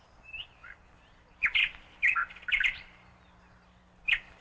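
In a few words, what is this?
nestling bird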